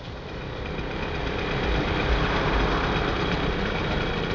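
Tram passing close by: its running noise swells to a peak about halfway through, then slowly fades.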